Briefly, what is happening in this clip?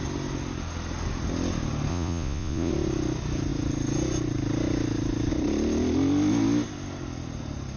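Husqvarna FE450's single-cylinder four-stroke engine being ridden hard, its pitch climbing and falling with the throttle, with several sudden drops in loudness where the throttle is shut off.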